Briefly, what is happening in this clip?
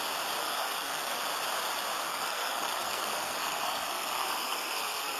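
The Afon Artro in flood after heavy rain, white water pouring over a rocky step in the river in a loud, steady rush.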